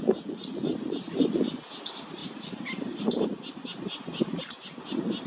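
Steady, rhythmic high-pitched chirping, about five pulses a second, from a calling animal, over an uneven low rumble of background noise.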